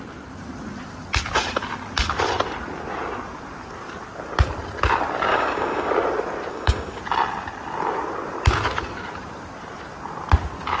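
Shotguns firing: about eight sharp shots at irregular intervals, several in quick pairs, each trailed by a short echo.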